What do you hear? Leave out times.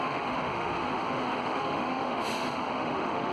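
Alstom AS 02 steel-wheeled metro train coming into the station and standing at the platform. It makes a continuous rumble with a low steady hum, and there are two short clicks.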